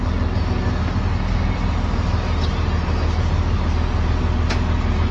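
Camper van engine running with a steady low rumble, heard inside the cab as the van moves off slowly.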